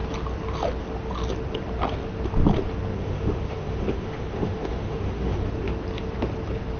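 A person biting into and chewing fried pork belly (chicharrón), with scattered small crunches and crackles.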